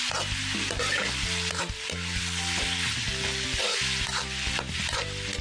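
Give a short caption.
Beef cubes and sautéed aromatics sizzling in oil in a metal wok while a metal spatula stirs and scrapes them, with frequent sharp clinks of the spatula against the pan.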